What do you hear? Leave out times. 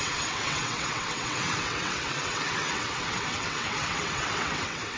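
Engines of a small twin-jet business aircraft running as it taxis in, a loud steady rushing noise with a thin high whine.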